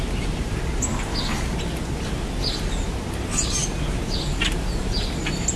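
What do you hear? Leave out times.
Small birds chirping.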